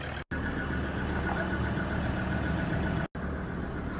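Ford Ranger's 3.2-litre five-cylinder Duratorq turbo-diesel idling steadily, heard from the open engine bay. The sound drops out twice, briefly, where the recording is cut.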